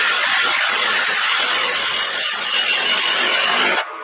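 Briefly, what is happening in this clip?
A turning gouge cutting into a spinning end-grain wood blank on a lathe: a continuous scraping hiss of the cut.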